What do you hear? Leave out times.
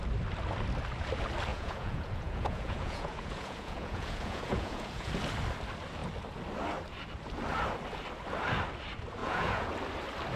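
Wind buffeting the microphone over water rushing and splashing past a sailing canoe's hull under sail.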